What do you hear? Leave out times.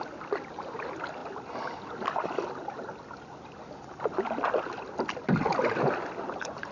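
Kayak paddle strokes in the water of a sit-in angler kayak, irregular swishes and splashes with occasional sharp knocks.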